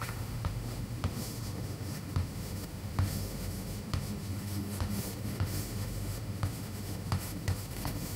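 Chalk writing on a chalkboard: irregular, sharp taps of the chalk striking the board, roughly one or two a second, with faint scraping between them.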